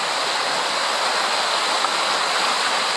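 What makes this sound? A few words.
stream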